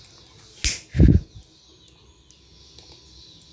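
A single sharp click, then a short dull knock about half a second later: handling noise.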